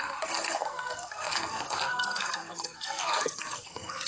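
Water splashing, trickling and dripping as a black plastic tub full of water and small goldfish is tipped and emptied into a netted tank, with gurgling bubbles.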